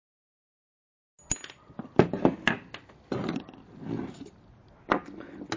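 Small hammer tapping a steel pin punch to drive out the pin that holds the end cap, safety and trigger of a Mars 86 air rifle: about six or seven sharp metallic taps at an uneven pace, starting about a second in, the first one ringing briefly.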